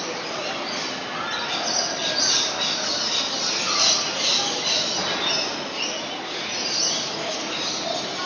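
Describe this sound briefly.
Birds chirping and calling, many short high calls overlapping in a dense chorus over a steady outdoor background hiss.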